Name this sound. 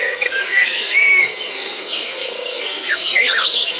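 birds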